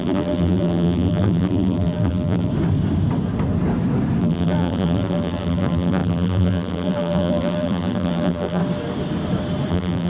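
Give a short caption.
Vienna U-Bahn trains running along the U4 line: a steady rumble of wheels on rail, with many small clicks. A thin whine comes and goes over it.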